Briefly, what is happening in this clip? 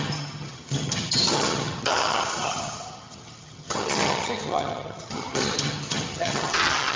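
Squash rally.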